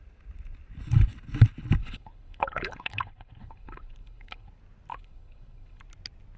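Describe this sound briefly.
River water sloshing and gurgling around an action camera being pushed under the surface.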